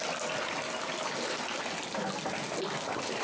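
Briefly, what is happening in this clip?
African elephants drinking at a waterhole: water trickling and splashing as trunks draw it up and pour it into their mouths.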